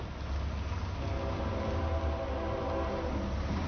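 Locomotive air horn sounding a steady held chord, starting about a second in, over a low engine rumble from a passing tanker truck.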